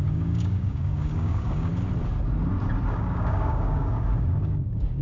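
Nissan 300ZX Z31's turbocharged V6 (VG30ET) revving hard, its pitch rising and falling, heard from inside the cabin during donuts.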